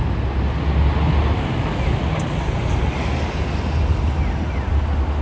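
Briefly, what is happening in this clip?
Street sound at a tram stop.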